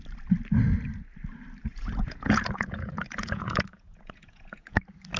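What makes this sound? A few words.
water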